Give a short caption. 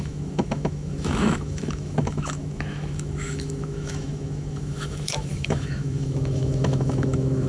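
Spinning rod and reel being handled: scattered small clicks and taps.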